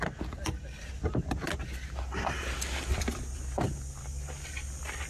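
Several clicks and knocks of hands handling plastic cargo-area trim in a 2007 Toyota FJ Cruiser, including the flip cover of the 115 V, 400 W power outlet, over a steady low hum. The loudest knock comes about three and a half seconds in.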